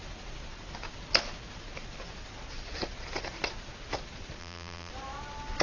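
Scattered light clicks and crinkles of a plastic blister pack of tablets being handled and turned over close to the microphone, with a sharper click near the end.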